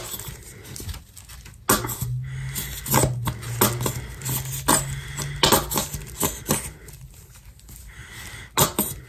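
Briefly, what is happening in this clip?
A plastic hair-dye jar handled in gloved hands over a mixing bowl: scattered sharp taps and knocks as dye is worked out of the upturned jar, with rustling of the rubber gloves between them.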